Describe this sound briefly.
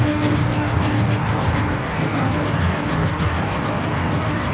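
Low rumble of distant construction machinery.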